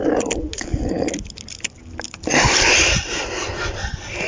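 Clicks and handling noise from a baitcasting reel and rod during a retrieve, then a steady breathy rush of noise from about two and a half seconds in.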